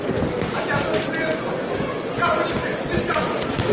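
A few sharp, isolated thuds from the kickboxing bout in the ring, about three of them, under faint shouting voices from around the ring.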